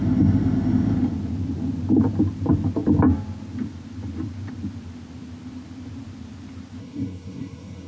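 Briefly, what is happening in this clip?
Car engine idling, heard from inside the parked car's cabin.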